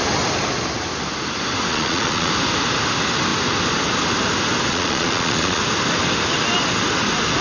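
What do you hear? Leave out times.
A steady hiss with a few low bumps.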